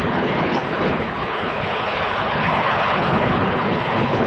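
Boeing 737-600's CFM56 jet engines running at taxi power: a steady rushing jet noise with a fluttering low rumble.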